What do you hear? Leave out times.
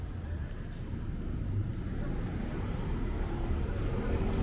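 City street ambience: a steady low traffic rumble.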